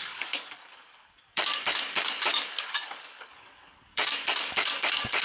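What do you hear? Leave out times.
SIG MPX fired in four quick strings of about five to seven shots each, with short pauses between strings, and hit steel targets clanging.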